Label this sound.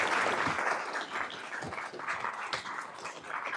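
applause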